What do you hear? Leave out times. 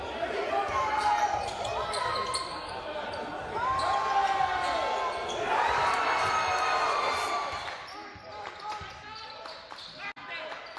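Basketball game sound in a gym hall: spectators shouting and cheering, with the ball bouncing on the hardwood.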